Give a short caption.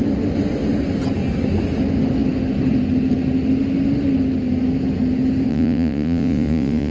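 Hyundai crawler excavator's diesel engine running steadily under digging load, a strong steady hum that wavers slightly in pitch, with a few faint clicks of soil and stones as the bucket works the hillside.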